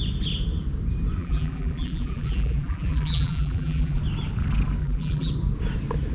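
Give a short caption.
Small birds chirping.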